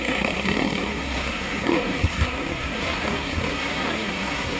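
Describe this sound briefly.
2013 KTM 500 EXC's single-cylinder four-stroke engine running under way on a dirt trail, its pitch rising and falling with the throttle. Sharp knocks and clatter from the bike going over rough ground come through now and then.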